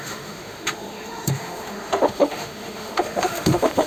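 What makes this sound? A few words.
chicken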